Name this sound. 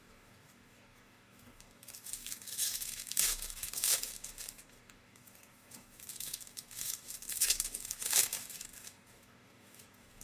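foil wrapper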